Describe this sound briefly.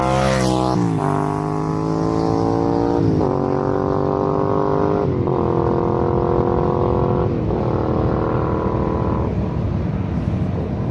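2017 Yamaha MT-07's 689 cc parallel-twin through a Zard full exhaust system with the dB killer fitted.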